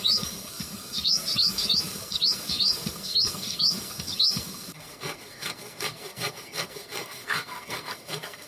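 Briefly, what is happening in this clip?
A sunbird calls in groups of short rising chirps.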